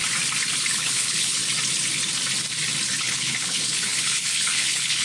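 Chicken frying in hot oil in a pan: a steady sizzle.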